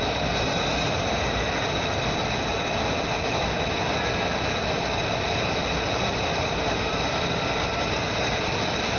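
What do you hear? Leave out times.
F-35 fighter jets' F135 turbofan engines idling on the ramp: a steady rushing noise with a steady high whine over it.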